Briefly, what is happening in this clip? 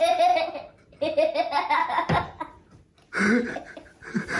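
A young child laughing in several bursts with short pauses.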